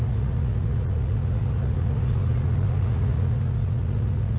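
Lamborghini Huracán's V10 engine idling steadily, a deep even note with no revving.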